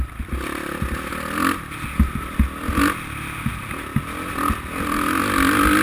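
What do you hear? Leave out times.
Suzuki RM-Z450 single-cylinder four-stroke motocross engine under riding load. The revs build and fall away several times as the throttle is opened and shut.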